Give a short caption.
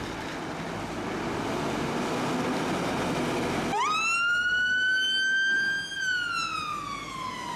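Two fire engines turning out: a truck engine running and growing louder.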